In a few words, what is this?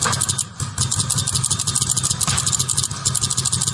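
paintball marker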